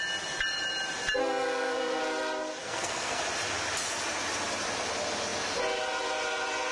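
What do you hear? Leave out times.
BNSF diesel freight train approaching and passing close, its lead GE locomotive sounding its air horn: two short blasts.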